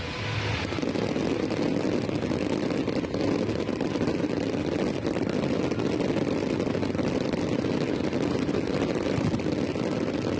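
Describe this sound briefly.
Fireworks display at full barrage.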